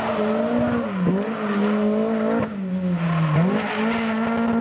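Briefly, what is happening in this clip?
Škoda rally car engine revving hard, its pitch falling and climbing again several times as the driver lifts and shifts gear through the corners.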